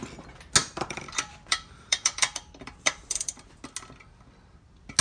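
Hand ratchet wrench clicking in short irregular runs as it is swung back and forth, loosening a tight cylinder head bolt on a small engine. The clicks come from about a second in to about four seconds, with a couple more near the end.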